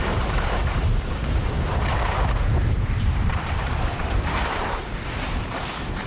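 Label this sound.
skis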